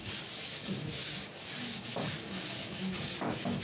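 Chalkboard being wiped with an eraser in repeated short rubbing strokes, with a few sharper knocks a couple of seconds in and again near the end.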